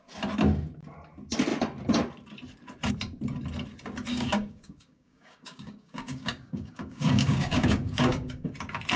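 Foil tape crinkling and tearing and sheet metal rattling and knocking in irregular bursts as a taped furnace duct joint is worked apart by hand.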